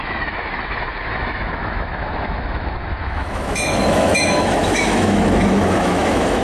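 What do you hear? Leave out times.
Trains passing, heard across several recordings strung together: locomotive engines running, wheels on rail and horn blasts.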